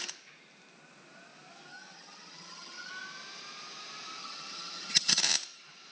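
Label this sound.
MIG welder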